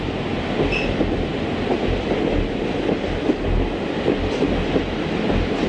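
Central of Georgia diesel locomotive and its passenger train passing: a steady rumble with irregular clicks from the wheels on the rails, and a brief high squeal about half a second in.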